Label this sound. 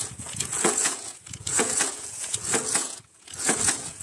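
jab planter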